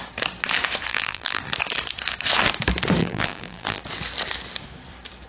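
A Pokémon trading card booster pack's foil wrapper crinkling and tearing as it is opened by hand: a quick run of crackles that thins out and stops about four and a half seconds in.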